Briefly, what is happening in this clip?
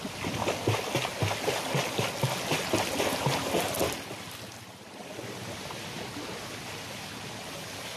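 Swimming-pool water running and splashing steadily.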